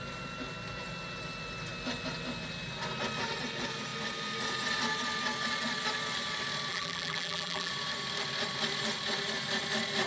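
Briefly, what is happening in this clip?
An engine running steadily, with several faint tones that slowly fall in pitch.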